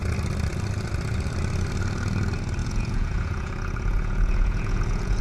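Motorcycle engines running at a stop, then pulling away from the light, with wind rumbling on the microphone as the bike gathers speed from about two and a half seconds in.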